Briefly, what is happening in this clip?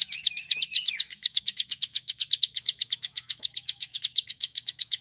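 Prinia (prenjak sawah) giving its rapid 'klik klik' call.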